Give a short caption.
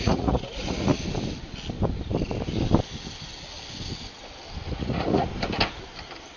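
Voices talking in the distance in irregular bursts, with stretches of high hiss and a short rising high whine from electric radio-controlled touring cars running on the track.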